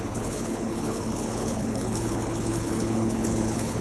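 Electric arc welding: the arc crackling steadily, over a steady low hum.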